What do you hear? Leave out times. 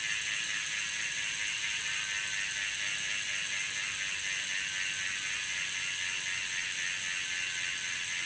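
Vision Metron 55 rear wheel freewheeling on a stand, its freehub pawls giving a loud, high ratcheting buzz that holds steady and slowly falls a little in pitch as the wheel coasts. The hub is run in after 500 km and rolls smoothly.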